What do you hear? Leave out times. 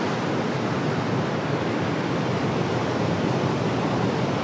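Ocean surf breaking and washing ashore, a steady noise without a break.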